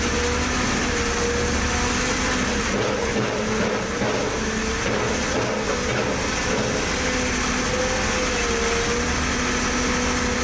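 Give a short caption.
A crane's engine and hydraulics running, heard from inside the operator's cab as the control levers are worked.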